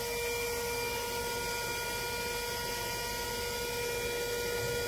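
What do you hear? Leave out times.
Voroly 12 V handheld car vacuum cleaner running with a steady high motor whine, its nozzle sealed against a smartphone and holding it up by suction.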